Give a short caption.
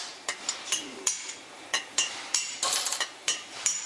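Sharp metallic hammer strikes on the valves and spring retainers of a VW 1.8T AWP cylinder head, knocking out the old valves without a spring compressor.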